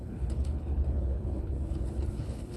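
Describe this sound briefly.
Low rumble of a car driving, its road and engine noise picked up by a dashboard drive recorder inside the car.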